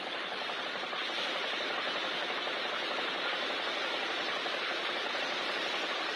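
Small wooden fishing boat's engine running steadily while the boat is under way at sea.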